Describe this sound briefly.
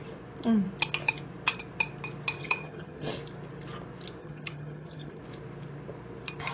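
A metal spoon clinks and scrapes against a ceramic bowl as stew and rice are scooped and eaten.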